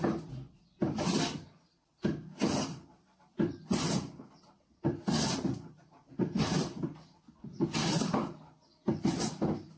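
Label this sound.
hand plane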